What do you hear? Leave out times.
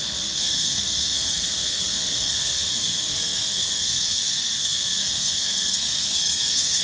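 A steady, high-pitched buzzing drone that never breaks or changes, with a faint low hum underneath.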